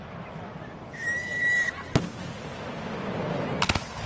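Fireworks display: a steady high whistle lasting under a second about a second in, a single sharp bang just after two seconds, and a quick cluster of bangs near the end.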